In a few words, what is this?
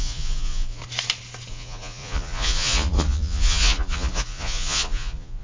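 paper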